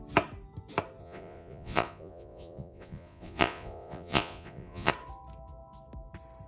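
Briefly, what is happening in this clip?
Chef's knife slicing a cucumber into thin rounds on a plastic cutting board.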